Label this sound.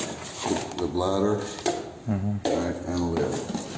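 compressed air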